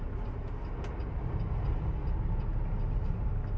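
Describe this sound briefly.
Semi truck cab noise while driving: the diesel engine's steady low rumble mixed with road noise, starting abruptly a moment in, with a few faint clicks.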